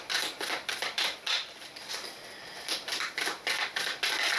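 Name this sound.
playing cards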